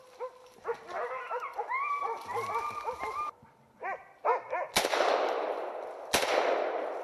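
Hunting dogs barking and yelping excitedly, several calls overlapping, then two gunshots about a second and a half apart, each followed by a long fading echo.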